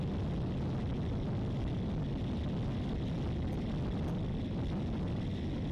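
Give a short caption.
Loud wind and road rush buffeting an action camera's microphone on a moving vehicle, with engine noise underneath.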